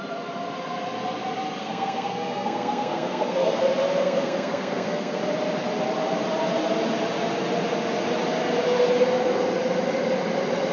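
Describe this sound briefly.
JR West Shirasagi limited express electric multiple unit running past.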